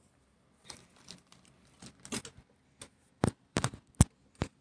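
Clear plastic bag holding a small toy car being handled: soft scattered crinkles, then several sharp clicks and taps in the last two seconds.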